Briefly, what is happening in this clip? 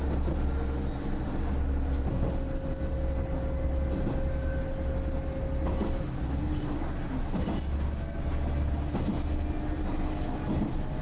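A railcar running along the track: a steady rumble of wheels on rail with a droning engine note.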